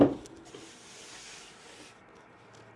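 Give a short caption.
Laminated particleboard desk panels being handled and fitted together by hand.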